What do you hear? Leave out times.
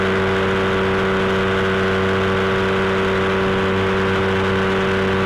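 Powered parachute's engine and propeller running loud and steady at constant throttle, with no change in pitch.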